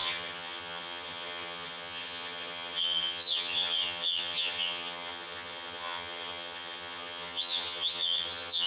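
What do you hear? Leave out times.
Oriental magpie-robin singing.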